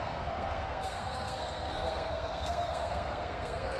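A basketball being dribbled on a hardwood gym floor, against a steady din of voices from the crowd and the other courts in a large hall.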